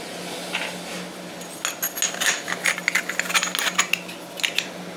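Bent steel wire clicking and clinking in hand as it is worked and fitted to a small ceramic crucible: a quick, uneven run of light metallic clicks from about one and a half seconds in until near the end, loudest at the start.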